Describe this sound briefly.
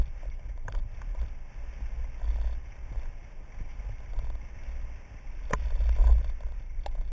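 Mountain bike running fast down a dirt singletrack, heard through a helmet camera's microphone: heavy wind rumble over steady tyre-on-dirt noise.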